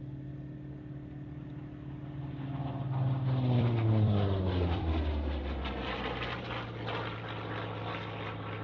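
Hawker Sea Fury's radial engine and propeller in a fast low fly-past: the engine note grows louder as it approaches, drops in pitch as it passes about three and a half seconds in, then holds a steadier, lower drone as it climbs away.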